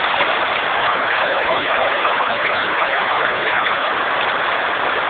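Steady rushing wash of sea surf over shallow water at the shore.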